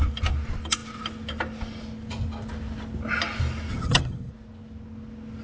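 Hands working power steering line fittings in a truck's engine bay: scattered small clicks, taps and rubbing of metal lines and hose, with one sharp click about four seconds in, over a steady background hum.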